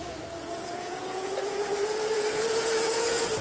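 Electric motor of a modified Power Wheels ride-on toy race car whining as the car speeds up, its pitch rising slowly and steadily, over a hiss; it cuts off suddenly near the end.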